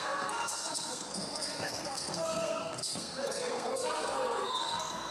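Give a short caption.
Basketball bouncing on the gym floor during a game, under many overlapping indistinct voices of players and spectators, echoing in a large hall.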